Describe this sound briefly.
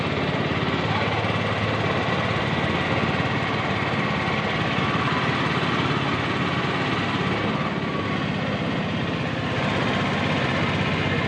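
Engine of a wooden river boat running steadily under way, a loud continuous drone that does not change in level.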